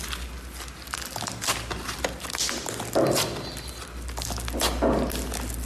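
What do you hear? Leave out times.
Hands kneading and stretching a sticky white slime as colour is worked into it, giving irregular sticky crackles and clicks with a few duller squelches as it is pressed and pulled apart.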